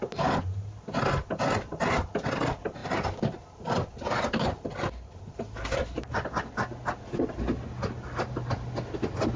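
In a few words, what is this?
chisel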